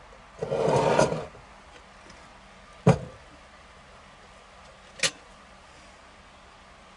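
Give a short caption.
Sharp metallic clinks and knocks of a camping kettle being lifted off a gas stove, set down on a wooden box and its handle and lid handled.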